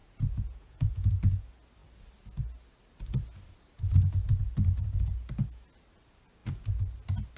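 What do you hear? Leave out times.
Typing on a computer keyboard in short bursts of keystrokes, with pauses in between.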